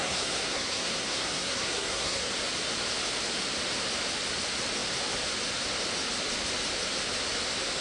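Steady, even rush of flowing stream water, with a few soft low bumps near the end.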